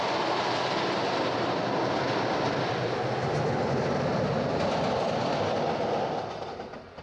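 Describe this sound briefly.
A locomotive running across a steel truss railway bridge, its wheels rumbling and clattering on the rails.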